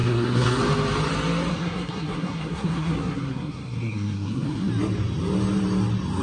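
Monster truck engine revving hard, its pitch rising and falling repeatedly as the throttle is worked.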